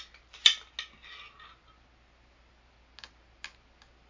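Metal spoon clinking and scraping against a blender jar and a tall glass while scooping out thick avocado milk. There are a few sharp clinks, the loudest about half a second in followed by a short scrape, and three more, lighter clinks later on.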